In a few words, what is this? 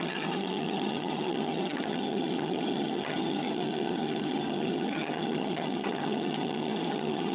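camp stove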